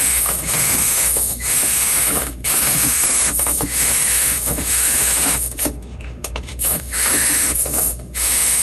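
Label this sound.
RC crawler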